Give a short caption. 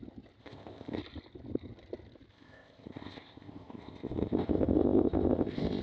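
Wet netting being shaken out and small fish flapping and slapping as a fish trap's catch is emptied into a plastic crate, with water splashing and dripping. The sound is irregular.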